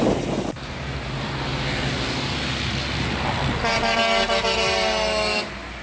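Semi truck's diesel engine approaching, then a loud train-style air horn blast of about two seconds, beginning about three and a half seconds in and cutting off sharply, followed by the truck rolling past. A brief rush of noise on the microphone at the very start.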